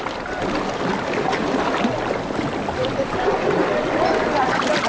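Steady rushing water, with many short, faint wavering tones over it and a few sharp splashy ticks near the end.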